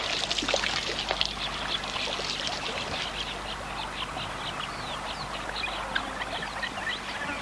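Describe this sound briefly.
Water trickling and splashing, with a dense background of small birds chirping.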